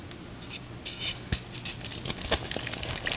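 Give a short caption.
Reformed chalk crushed by hand in water in a glass dish: wet crackling and crunching, with a few sharp knocks against the glass.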